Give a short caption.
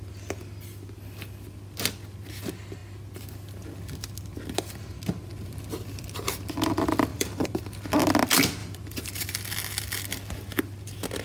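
Cardboard shipping box being torn open by hand: tearing and scraping of cardboard in short spells.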